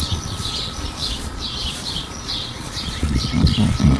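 Small birds chirping repeatedly in the background while a grooming brush is stroked through a wolfdog's thick double coat, the rustling growing louder and choppier near the end.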